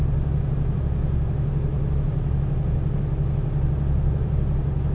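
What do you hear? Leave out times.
Truck engine running steadily while driving, a low even drone that holds the same pitch throughout with no change in revs.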